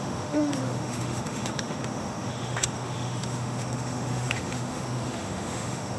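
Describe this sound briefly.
A steady, high insect drone with faint chirps now and then, broken by a few sharp clicks and knocks from a fire piston being struck and handled.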